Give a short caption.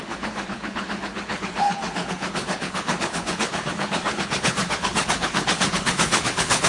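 Steam locomotive hauling a train and working hard.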